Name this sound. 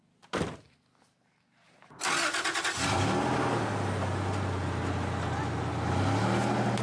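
truck engine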